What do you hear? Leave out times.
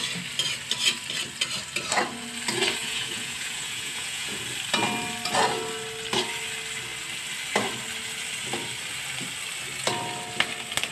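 Spice paste of garlic, shallots and chillies sizzling in hot oil in a thin metal wok, being sautéed before the tempeh goes in. A metal spatula scrapes and knocks against the wok at irregular intervals, and the pan rings briefly after some strikes.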